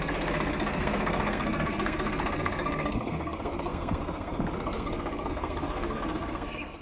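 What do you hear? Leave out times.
Tractor engine running with a fast, steady rattle.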